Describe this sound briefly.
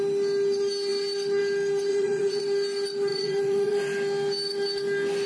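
CNC router spindle whining steadily at high speed as its small carving bit cuts a relief into a wooden panel. It is one unbroken high tone with fainter overtones above it.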